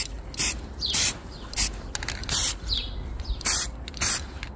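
Aerosol can of grey primer spray paint fired in short puffs, about eight quick bursts of hiss a little over half a second apart. Birds chirp faintly in the background.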